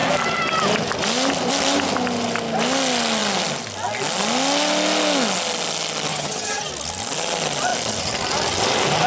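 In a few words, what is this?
car engine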